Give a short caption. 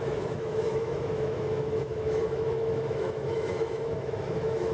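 A Queensland Rail ICE electric multiple unit running past the platform.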